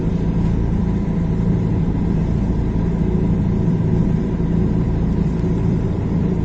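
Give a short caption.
Mercedes-Benz OM 457 LA six-cylinder turbodiesel of an O-500MDA articulated bus, running at a steady, unchanging engine speed with a low, even drone.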